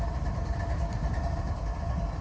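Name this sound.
diesel locomotive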